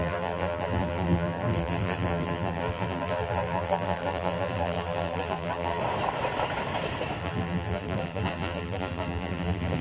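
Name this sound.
steam locomotive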